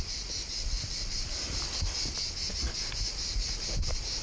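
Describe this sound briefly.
A steady, high insect chorus with a fine pulsing texture.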